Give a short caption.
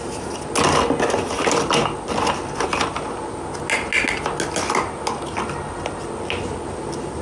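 Small plastic toy dishes and toy food pieces being handled and set down, making light plastic clicks and knocks in scattered clusters with pauses between.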